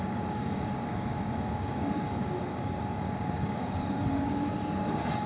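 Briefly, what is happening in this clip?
WAP-5 electric locomotive running with a steady hum and a constant high whine from its machinery.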